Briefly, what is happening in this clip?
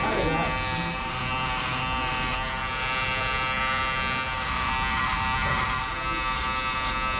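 Electric hair clipper buzzing steadily as the barber trims the neck and the side of the head.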